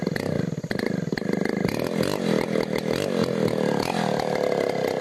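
A STIHL 070 two-stroke chainsaw engine, just started, running steadily and unloaded as it warms up.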